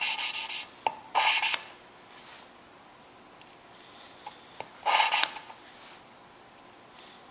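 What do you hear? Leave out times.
A new valve being hand-lapped into its seat in a Suzuki G16A 16-valve cylinder head: the suction-cup lapping stick is twisted back and forth with grinding compound, giving three bursts of gritty grinding.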